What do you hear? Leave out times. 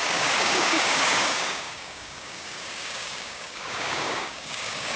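Surf washing onto a sandy beach.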